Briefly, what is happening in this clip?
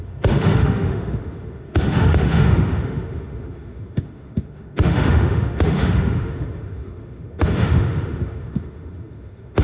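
Kerala temple-festival fireworks (vedikettu).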